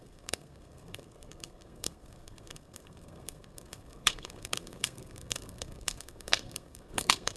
Dartington, Devon, UK - soundcamp2015dartington crackling fire
2 May 2015, 18:33